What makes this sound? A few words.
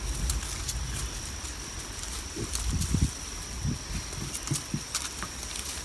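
pig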